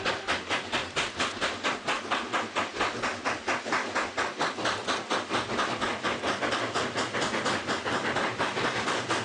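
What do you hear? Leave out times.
Steam freight train running.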